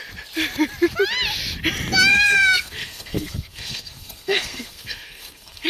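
Husky puppy vocalizing in excited play: short whiny calls and a loud yowl with a warbling, wavering pitch lasting under a second about one and a half seconds in.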